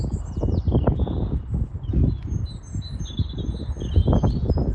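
Small songbirds chirping and trilling, many short high notes, over irregular low thuds and rustling close to the microphone.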